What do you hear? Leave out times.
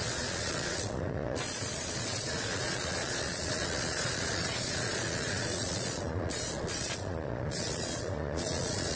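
SATA RP spray gun spraying clear coat on compressed air at about 2 bar: a steady airy hiss in long passes.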